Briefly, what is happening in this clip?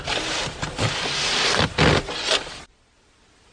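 Irregular knocks, thumps and rustling of things being handled and moved about in the back of a car.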